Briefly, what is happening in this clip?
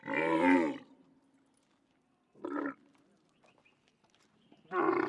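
Camel grunting: a string of about seven separate pitched grunts with quiet gaps between them. Some are short.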